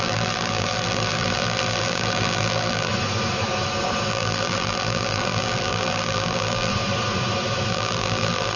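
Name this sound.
boiler fan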